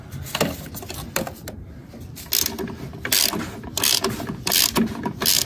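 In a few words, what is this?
ratchet wrench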